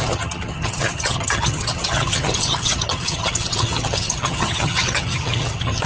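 A Bernese mountain dog puppy licking a wooden plate clean: quick wet tongue smacks and clicks, with a couple of louder knocks.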